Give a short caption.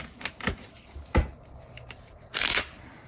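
Tarot deck shuffled by hand: irregular short bursts of card noise as the cards are riffled and tapped together.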